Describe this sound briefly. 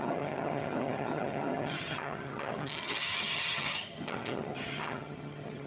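Haas VF-3 vertical machining center running repeated automatic tool changes.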